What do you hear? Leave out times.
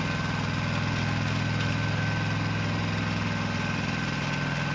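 Pasquali 425 compact tractor's engine running steadily under load while driving a Maschio rotary tiller through orchard soil, with a thin steady high whine above the engine hum.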